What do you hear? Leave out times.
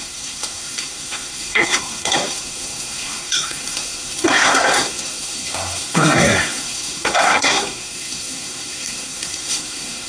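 A metal ladle scooping spicy beef soup from a pot and pouring it into a small stainless steel food container. It makes irregular clinks of metal on metal and splashes of liquid several times.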